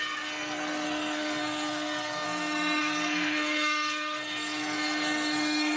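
CNC router spindle running at a steady pitch while its surfacing cutter skims the MDF spoilboard bed flat, giving a steady tone with a rough cutting noise under it.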